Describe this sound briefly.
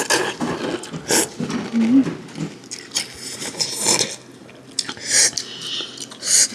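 Close-up crunching and chewing of a Flamin' Hot Cheeto.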